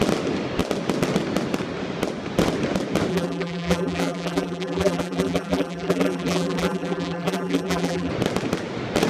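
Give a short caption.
Fireworks display: a rapid, unbroken barrage of bangs and crackling bursts.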